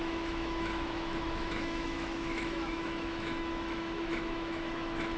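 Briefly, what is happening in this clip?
Diesel locomotive idling at rest: a steady hum holding one constant pitch over a low rumble, with faint scattered ticks.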